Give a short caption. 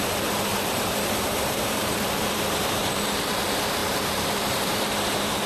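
Cessna Grand Caravan's Pratt & Whitney PT6A turboprop engine and propeller running steadily in descent, heard inside the cockpit as a loud, unchanging drone with a steady hum under rushing air noise.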